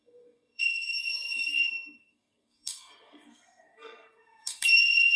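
Piezo buzzer on an Arduino overload-protection board sounding a steady high-pitched alarm tone for about a second, then a click, then the same alarm tone starting again near the end and holding.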